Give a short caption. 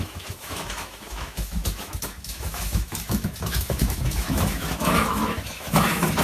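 A litter of seven-week-old puppies playing, their claws and paws skittering on a laminate floor, with little growls and whines mixed in.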